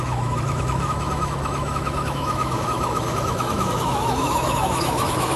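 Electric motors and geartrains of several scale RC crawler trucks whining as they drive slowly up a rocky trail, the pitch wavering as the throttle changes. A brief louder rush of noise comes at the very start.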